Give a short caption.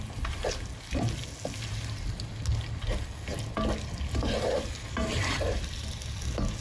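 Diced onion and tomato frying in oil in a non-stick pot, stirred with a wooden spoon. There is a steady soft sizzle, with irregular knocks and scrapes of the spoon against the pot.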